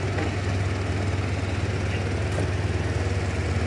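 Large truck's engine idling steadily, a low even rumble.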